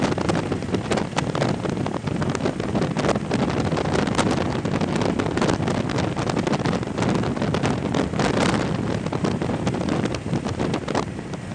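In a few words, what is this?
motorcycle wind noise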